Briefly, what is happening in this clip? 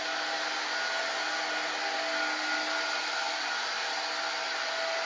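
Hoover Air Cordless battery upright vacuum running with a steady whooshing motor noise as it is pushed over a hardwood floor.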